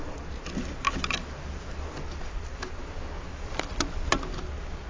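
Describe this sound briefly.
Scattered light clicks and taps from handling a wooden hive frame and string while a piece of comb is tied into it, over a low steady rumble.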